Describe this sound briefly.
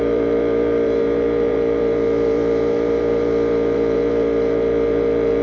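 Paint-shop machinery humming steadily, with several steady tones and an even hiss over them that does not change.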